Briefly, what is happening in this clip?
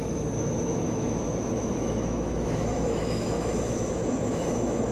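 Tokyo Metro Marunouchi Line subway train running between stations, heard from inside the car: a steady rumble of the wheels on the rails.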